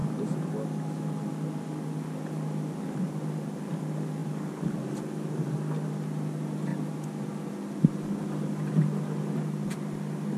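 Boat engine idling with a steady low hum, with two knocks late on.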